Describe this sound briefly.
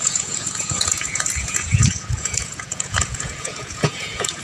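Wood cooking fire crackling faintly under a covered pot: scattered, irregular small snaps and ticks.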